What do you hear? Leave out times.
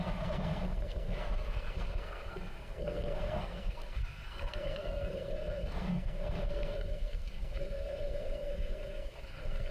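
Muffled underwater sound picked up by a camera held below the surface: a steady low rumble of moving water.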